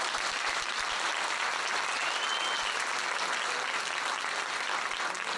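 Audience applauding, dense steady clapping, with a short rising-and-falling whistle about two seconds in.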